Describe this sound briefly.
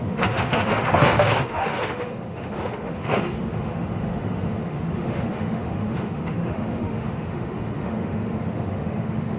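JCB backhoe loader's diesel engine running steadily as its bucket digs into a stony hillside.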